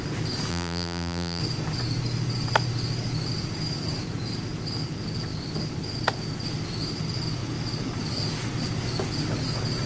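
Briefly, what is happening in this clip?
A cricket chirping steadily at a high pitch over a low steady hum, with a few sharp clicks along the way.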